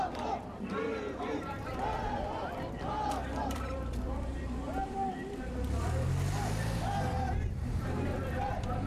berlin: unter den linden/unterwasserstraße - the city, the country & me: kurdish demonstration
kurdish demonstration against arms transfer to turkey followed by police cars
the city, the country & me: april 10, 2011
Berlin, Germany